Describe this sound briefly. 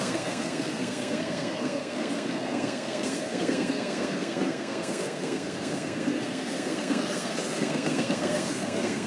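Double-stack intermodal well cars rolling past on the rails: a steady rumble of steel wheels on track with frequent clicks and clatter from the wheel sets.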